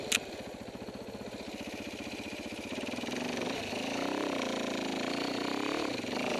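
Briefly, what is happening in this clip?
2010 Husaberg FX450's four-stroke single-cylinder engine running as the dirt bike is ridden, revving up and easing off again and again.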